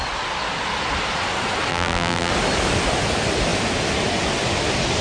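Steady, even wash of distant sea surf, ambient sound over the bay, growing slightly louder.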